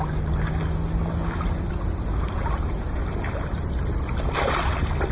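Water sloshing and splashing around a landing net worked by a wading angler, with louder splashes near the end as the net is lifted clear of the water. A steady low wind rumble on the microphone sits under it.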